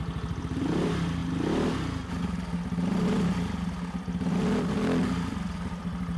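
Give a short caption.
Yamaha Mio Fino scooter's single-cylinder four-stroke engine, with a 54 mm big-bore block and an MT8 aftermarket exhaust, idling between short throttle blips.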